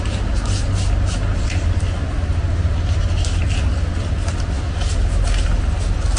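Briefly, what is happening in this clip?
Light clicks, rustles and taps of hands fitting black adhesive pads onto the plastic corner pieces of a washing-machine base rack.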